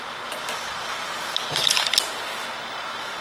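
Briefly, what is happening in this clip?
A few light clicks.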